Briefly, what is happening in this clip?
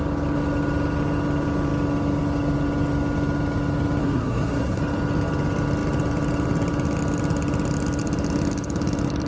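An engine running steadily at an even, unchanging speed, a constant loud drone.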